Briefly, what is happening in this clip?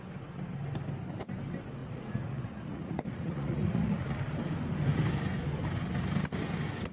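Steady low rumble of a motor vehicle's engine, with scattered sharp clicks and knocks from a long knife cutting through a large giant trevally on a wooden log chopping block.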